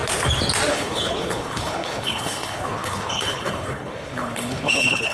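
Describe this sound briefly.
Table tennis balls clicking on tables, bats and the floor around a sports hall, with scattered short shoe squeaks on the hall floor and voices in the background.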